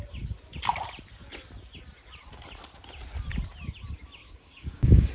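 Outdoor ambience with a series of short, falling chirps from a small animal and scattered low knocks; about four and a half seconds in, a louder low rumbling noise begins.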